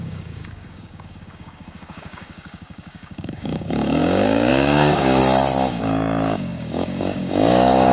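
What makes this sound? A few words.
motorcycle engine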